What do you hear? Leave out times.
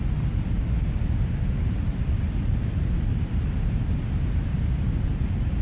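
Brown noise: a steady, deep hiss that is heaviest in the bass and thins out toward the highs, with no change in level or character.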